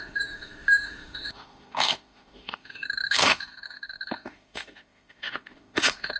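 A small bell jingling in quick pulses, as a bird dog's collar bell does, then several sharp crunching steps through dry cover, the loudest about three seconds in, with the bell clinking now and then.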